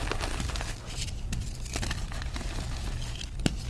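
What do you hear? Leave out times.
Coloured gym chalk blocks being crushed and crumbled by hand: a continuous, irregular crunching and crackling, with sharp snaps as pieces break apart.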